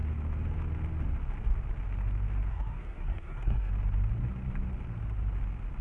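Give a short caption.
Rain pattering on a car's windshield and roof, heard from inside the cabin, over the low steady drone of the engine and wet tyres.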